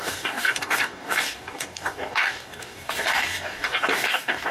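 Repeated short, scratchy swipes and taps of a foam ink blending tool rubbed along the edge of a paper strip. Near the end a clear acetate sheet is handled.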